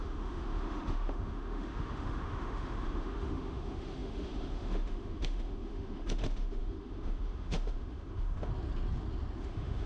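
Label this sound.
bicycle ride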